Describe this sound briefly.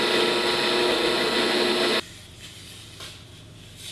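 Bowl gouge cutting a spinning maple bowl on a wood lathe: a dense scraping, shearing noise of the tool edge peeling shavings off the wood. The sound changes abruptly several times as the clips change.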